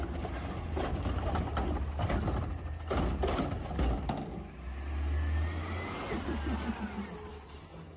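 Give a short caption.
Autocar ACX garbage truck working along the curb with its diesel engine running.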